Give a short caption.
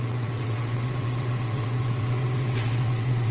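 Steady low drone of spray-booth ventilation fans running, with a hiss of moving air.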